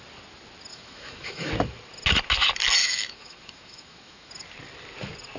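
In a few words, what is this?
canoe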